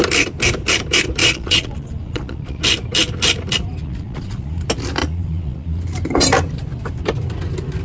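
Socket ratchet wrench clicking in quick runs, about four clicks a second, as small screws are backed out of a lawn mower's plastic under-cover; the clicking pauses and resumes briefly, then a single louder knock comes about two-thirds of the way through.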